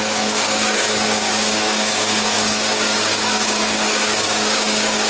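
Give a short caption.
Glass edge-polishing machine running with a steady mechanical hum and an even whir.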